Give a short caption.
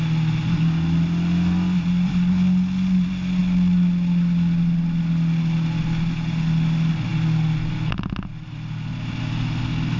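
Kawasaki ER-6n's parallel-twin engine running steadily under way.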